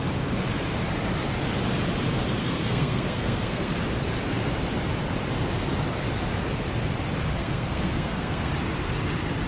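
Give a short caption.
Steady, loud rush of fast-flowing river water, an even noise with no breaks.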